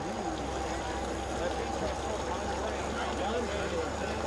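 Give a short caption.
Indistinct chatter of people near the track over a steady low hum.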